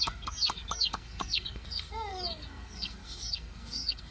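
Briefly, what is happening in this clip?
Baby chicks peeping.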